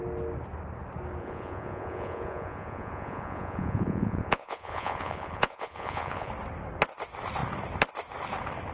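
Ruger EC9s 9mm pistol firing 125-grain polymer-coated reloaded ammunition: five single shots about a second apart, starting about four and a half seconds in. The gun feeds and cycles each round without a malfunction.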